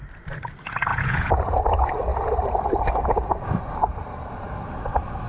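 Sea water sloshing and gurgling around a camera held at the surface as a wave builds and breaks, with many small splashes and bubbles popping against it.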